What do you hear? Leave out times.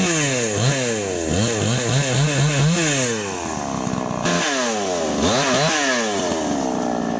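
Two-stroke chainsaw running hard while cutting felled sengon branches.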